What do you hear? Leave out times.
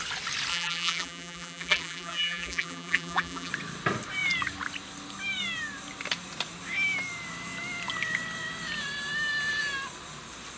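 Water splashing as whole Indian mackerel are washed by hand in a clay bowl, over outdoor insect and bird sounds.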